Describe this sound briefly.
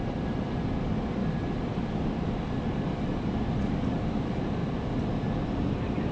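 Scania P360 dump truck driving unladen, its diesel engine and road noise running steadily.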